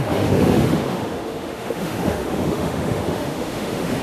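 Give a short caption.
Waves washing onto a shore.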